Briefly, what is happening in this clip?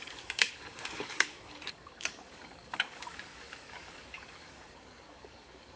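Tree branches being climbed on.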